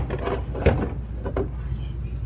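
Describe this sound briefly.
Scattered, irregular knocks and clacks, with several sharper taps, likely from things being bumped and handled while moving about the shelves.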